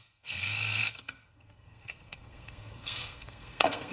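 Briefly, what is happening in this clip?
A cordless drill turning a 12 mm socket in short runs to back out the chainsaw's muffler bolts, among sharp clicks and knocks of metal tools and muffler parts being handled.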